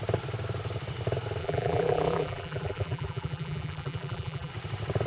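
Small dirt bike engine running at low speed with a rapid putter. The engine note rises briefly about two seconds in, then settles back.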